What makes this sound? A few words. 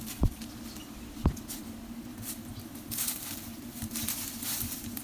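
blowgun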